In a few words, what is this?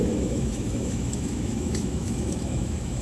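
rumble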